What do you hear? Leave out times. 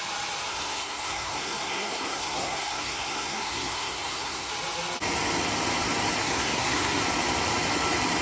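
Band sawmill running steadily as its blade cuts through a large mahogany log.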